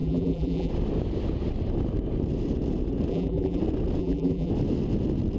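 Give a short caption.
Wind buffeting the microphone of a camera mounted on a hang glider during launch and flight: a steady low rumble.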